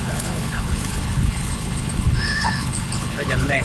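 Open-air rooftop ambience: a steady low rumble of wind on the microphone under faint, distant voices. A short, high, arching whistle-like call comes about two and a half seconds in, and a few brief chirpy calls come near the end.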